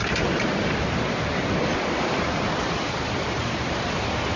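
Steady wash of wind and waves on the open sea, with a short loud burst of noise at the very start.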